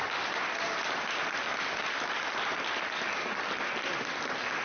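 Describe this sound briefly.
Audience applause: a near-silent pause.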